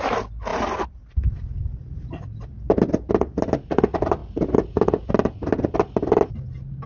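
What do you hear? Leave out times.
Notched steel trowel scraping and combing cement tile adhesive across a concrete slab in repeated strokes.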